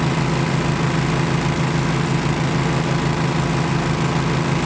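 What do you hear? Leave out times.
Boat engine running steadily with an even low throb.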